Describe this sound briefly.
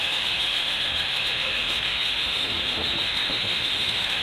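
Tractor-driven buzz saw blade on a 1939 Case RC cutting through a firewood log: a loud, steady, high-pitched cutting noise over the low hum of the tractor engine running.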